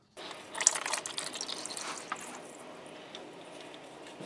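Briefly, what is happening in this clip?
Engine oil pouring from a spin-on oil filter as it is unscrewed by hand and splashing into the drain pan below.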